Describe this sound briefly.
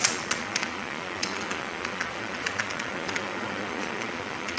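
Typing on a computer keyboard: quick, irregular key clicks over a steady background hiss.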